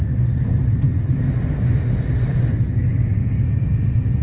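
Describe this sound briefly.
Tokaido Shinkansen Nozomi train running, heard inside the passenger cabin as a steady low rumble.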